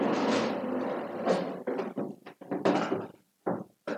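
A sharp thump, then a second or so of rustling and scraping, then a string of short knocks and rustles: objects being handled close to the microphone.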